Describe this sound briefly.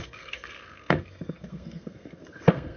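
Hands working bread dough in a stainless steel mixing bowl: a string of sharp knocks and clinks as the metal bowl is turned and handled.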